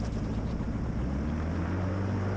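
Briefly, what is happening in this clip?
Magni gyroplane's engine and pusher propeller running at low power as the machine rolls over grass after landing.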